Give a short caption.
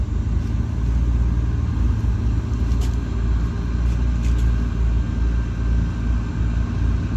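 Diesel truck engines pulling up a steep climb.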